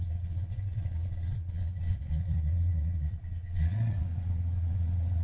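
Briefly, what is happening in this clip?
1989 Ford Mustang fox body's 5.0 V8 running with a low rumble, rising and falling with the throttle.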